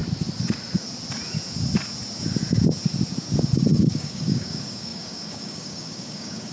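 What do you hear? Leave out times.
Horse trotting on grass.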